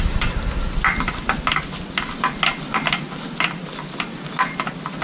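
Light, irregular clicks, about two or three a second, as the clutch flower nut of an 80cc two-stroke bicycle engine kit is turned off its thread by hand while the clutch is held in.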